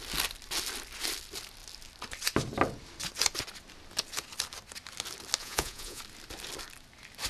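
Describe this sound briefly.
Plastic wrap crinkling and tearing as it is handled.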